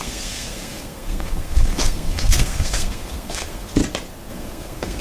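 Handling of vinyl LP jackets in clear plastic outer sleeves: scattered rustles and taps, with a soft thump about two and a half seconds in and another knock about a second and a half later.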